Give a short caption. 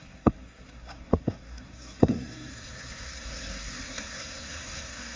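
Metal tongs clicking against a kamado grill's grate several times.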